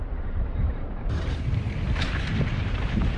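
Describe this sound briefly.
Wind buffeting the microphone of a mountain bike's rider-mounted camera on a fast downhill run, over a steady rumble of tyres on a dirt trail, with scattered short knocks and rattles from the bike over rough ground.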